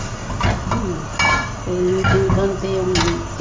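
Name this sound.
kitchen utensils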